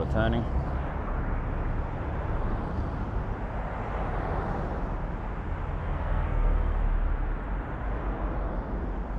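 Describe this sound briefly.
Road traffic at a busy intersection.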